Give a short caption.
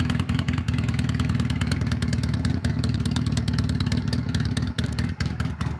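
Honda Rebel motorcycle engine firing up and running.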